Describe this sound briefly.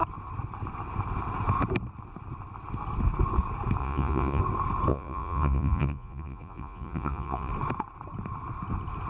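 Creek current heard through an underwater camera: a muffled low rumble and gurgle that swells and fades, with scattered sharp knocks and a steady high hum.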